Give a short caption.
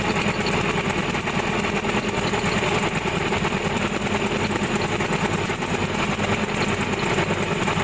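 Kubota combine harvester's diesel engine running hard with a fast, steady clatter while the machine is bogged in deep mud.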